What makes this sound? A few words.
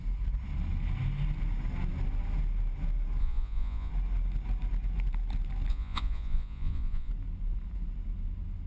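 truck engine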